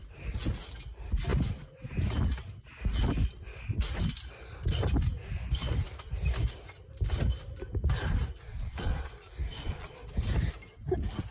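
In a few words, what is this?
trampoline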